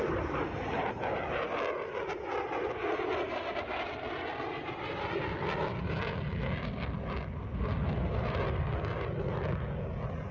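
Military fighter jet flying past, its engine a loud, steady roar. The tone sweeps down and then back up as the jet passes, and it is loudest near the end.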